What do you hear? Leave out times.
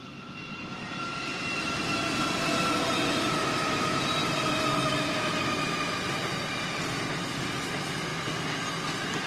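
G class diesel freight train approaching and passing.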